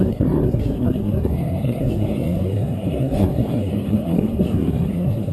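Wind rushing over the microphone of a camera riding on a bicycle during a fast downhill descent: a loud, steady, low noise, with a few faint clicks.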